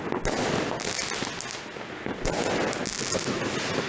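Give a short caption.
Fireworks and firecrackers going off all around in a continuous barrage of bangs and crackling.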